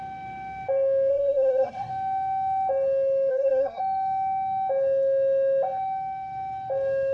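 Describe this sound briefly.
Railway level-crossing warning alarm, a generic market-bought unit, sounding a hi-lo two-tone signal.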